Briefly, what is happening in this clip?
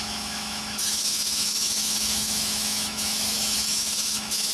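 Air spray gun hissing as it sprays clear coat onto a motorcycle frame.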